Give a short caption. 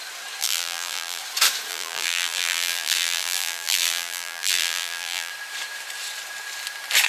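About ten sharp knocks or chopping strikes, irregularly spaced, with a thin steady high whine beneath most of them.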